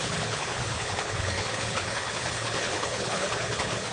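Seal Pack SP-3503B powder tray filling and sealing machine running: a steady low mechanical hum with occasional faint ticks.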